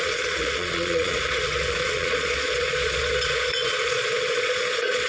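Chaya greens and fried sun-dried fish sizzling in a hot wok, a steady frying hiss, with a few sharp clicks of a metal spatula against the plate and wok as the fish is scraped in.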